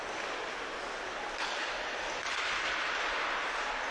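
Ice hockey rink ambience during play: a steady hiss of noise from the ice and the crowd, which grows louder about two and a half seconds in.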